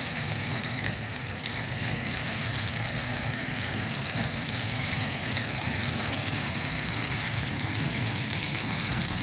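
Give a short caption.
A Christmas tree burning in a tall blaze, its needles and branches crackling and popping steadily.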